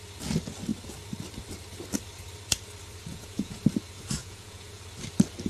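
Hard ceramic bio-filter media pellets (MAYIN Rugby) clicking and knocking against one another as a hand slides them across a cloth-covered table to count them out. Irregular light taps with a few sharper clicks, over a faint steady low hum.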